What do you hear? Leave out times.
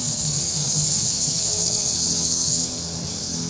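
Insects buzzing steadily in the summer woods.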